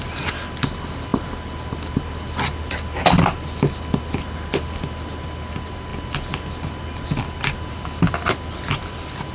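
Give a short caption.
Paper and chipboard being handled on a cutting mat: rustling, sliding and pressing of paper panels.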